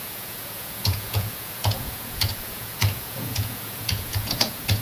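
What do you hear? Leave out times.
Computer keyboard keys pressed one at a time in slow, irregular typing.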